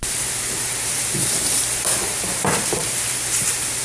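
Scissors being handled over cloth: a light rustle, then two sharp clicks a little over half a second apart, the second louder, over a steady faint hiss. The sound drops out for a moment at the very start.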